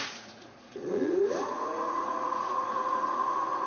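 48V 8-inch brushless hub motor of an electric scooter spun up with no load by the throttle: a brief rustle, then about a second in a rising whine that settles into a steady high-pitched hum. It runs smoothly on its new controller with the hall sensors connected.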